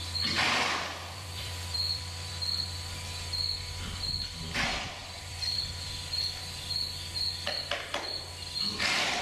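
A cricket chirping steadily, a short high chirp about twice a second, over a low steady hum. Three short hissy bursts break in, near the start, about four and a half seconds in and near the end.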